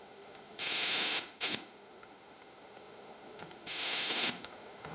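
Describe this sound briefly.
Small electric arc from a home-built single-transistor welding inverter, struck by touching the output cable's lug to the work.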